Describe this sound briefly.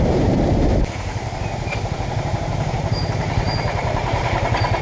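Motorcycle engine running as the bike rolls along a dirt track, with a dense rumble.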